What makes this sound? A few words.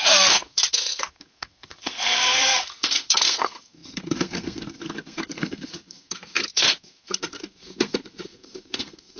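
cordless drill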